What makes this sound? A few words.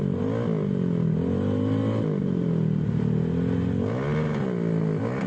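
motorcycle exhaust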